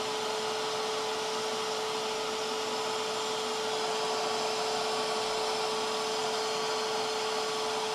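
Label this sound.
carpet cleaner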